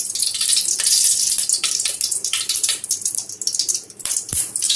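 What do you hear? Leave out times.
Mustard seeds crackling and popping in hot oil in a kadai, with the oil sizzling: the seeds spluttering well during tempering.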